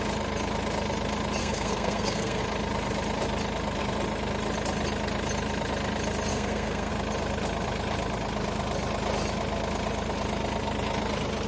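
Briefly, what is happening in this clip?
John Deere 3028EN compact tractor's three-cylinder diesel engine running steadily under load while driving a rotary tiller through soil.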